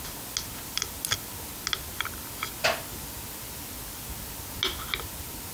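Light clicks of a tiny metal measuring spoon against small cups while powdered gelatin is scooped, then a sharper knock and a second smaller one near the end as a miniature metal saucepan is set down on the wooden stand.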